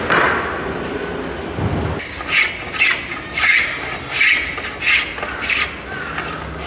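Hand tool scraping along a wooden plank in short, regular strokes, about seven of them, roughly one every two-thirds of a second, starting a little over one and a half seconds in.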